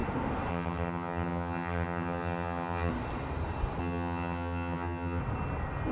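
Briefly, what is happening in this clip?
A distant passenger train approaching, heard as a steady low rumble.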